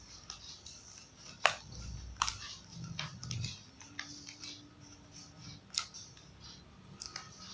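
Car battery jumper cables handled by hand: light rustling of the coiled cables and their paper tag, with a few sharp clicks, the loudest about one and a half seconds in.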